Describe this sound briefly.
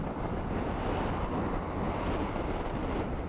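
Loud, steady wind noise on the microphone of a TVS Apache RTR 160 4V motorcycle being ridden at road speed, with the ride's engine and road noise mixed in.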